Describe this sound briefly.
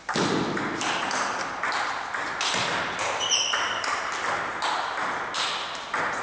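Table tennis rally.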